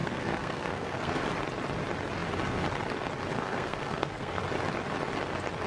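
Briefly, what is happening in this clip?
Steady rain falling on garden foliage, a dense even hiss without pause.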